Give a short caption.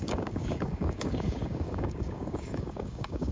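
Wind buffeting the microphone as a steady, loud rumble, with scattered sharp knocks and clicks throughout.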